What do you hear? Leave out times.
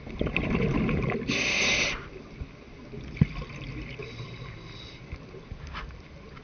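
Scuba diver breathing through a regulator underwater.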